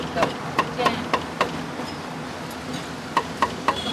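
Meat cleaver chopping cooked meat on a round wooden chopping block, sharp strikes about three a second. The chopping pauses for a moment about halfway, then comes back as a quicker run of strikes near the end.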